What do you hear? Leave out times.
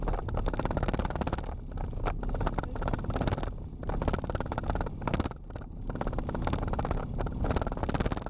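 Boeing 737 running along the runway, heard from inside the cockpit: a steady loud rush of engine and airflow noise broken by frequent short knocks.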